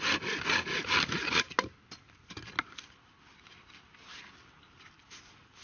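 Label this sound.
hand saw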